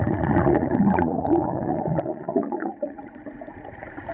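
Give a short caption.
Churning water of a cascade heard underwater.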